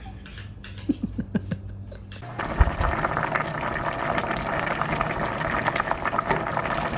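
A few faint small clicks. Then, about two seconds in, a pot of food starts bubbling on the boil, a steady, dense crackle.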